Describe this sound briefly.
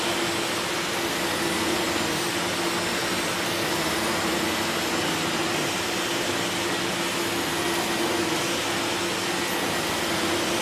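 Lux D790 Royal canister vacuum cleaner's 1150 W motor running steadily on maximum suction as its floor nozzle is pushed over thick carpet.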